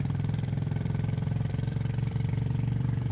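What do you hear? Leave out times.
Cruiser motorcycle engine running steadily under way, heard from the rider's seat.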